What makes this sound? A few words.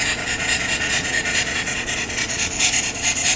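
dog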